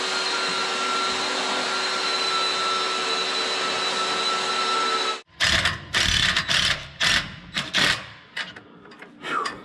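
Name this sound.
power tool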